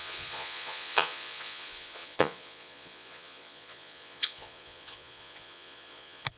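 Carbonated soda poured from a can into a plastic cup held up to the microphone, fizzing with a hiss that slowly dies away as the bubbles settle. A few sharp clicks come through along the way.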